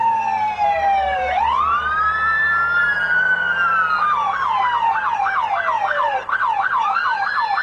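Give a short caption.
Several police sirens wailing over one another in long rising and falling sweeps.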